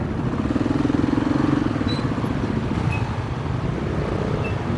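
Motorcycle engines idling and running at low speed in a crawling traffic jam: a steady engine drone with a pulsing note, strongest in the first couple of seconds.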